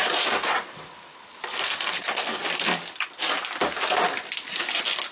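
Crinkling plastic wrap and light knocks of wood as a shrink-wrapped packet of MDF model-kit parts is lifted out of a cardboard box: a short burst at the start, then after a pause of about a second, crinkling that carries on.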